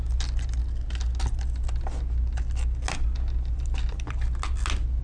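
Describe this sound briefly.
Laptop display bezel being pried off with a pry tool against its double-sided adhesive: a scatter of sharp clicks and snaps.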